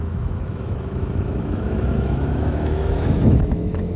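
Honda GTR150 motorcycle engine running under way, its pitch rising about halfway through as the bike accelerates.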